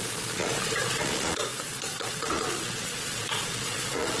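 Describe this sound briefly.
Ground beef sizzling in a pot while chopped vegetables are tipped in from bowls. Many short clicks and knocks of pieces and bowls against the pot run through the sizzle.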